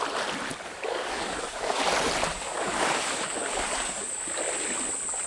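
Wading footsteps splashing through shallow creek water, in a rough stride of about one step a second.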